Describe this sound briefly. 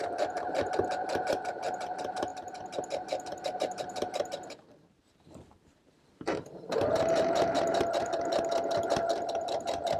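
Brother domestic sewing machine stitching through layers of upholstery canvas in stop-and-go runs.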